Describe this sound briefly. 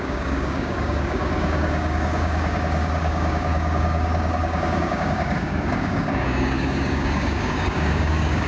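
Scania trucks' heavy diesel engines running as they move off at low speed, a deep steady rumble.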